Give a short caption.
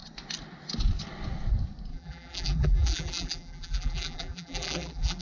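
Metal climbing gear, carabiners and via ferrata lanyard hardware, clinking and rattling in irregular sharp clicks.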